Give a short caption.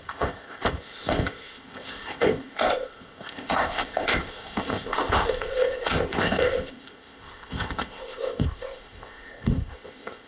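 PVC drain pipes and plastic fittings being handled and laid in a dirt trench: irregular knocks and clicks of plastic on plastic and on the ground.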